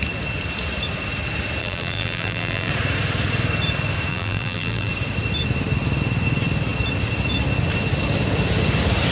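Low rumble of a road vehicle approaching, growing louder toward the end, over a steady high-pitched whine.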